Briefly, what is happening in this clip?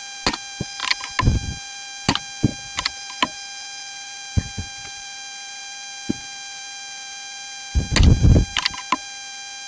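Gusts of wind buffeting the microphone several times, over a steady faint high whine and scattered sharp clicks from a faulty microphone.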